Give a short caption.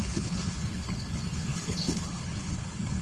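A dog growling low and steadily.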